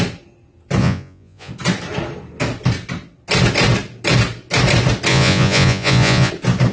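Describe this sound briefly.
Olivetti Lexikon 80 manual typewriter being typed on: a fast, continuous run of keystrokes.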